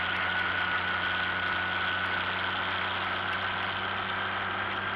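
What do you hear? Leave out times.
Farm tractor engine running steadily as the tractor drives along a road, with a high whine that creeps slightly up in pitch.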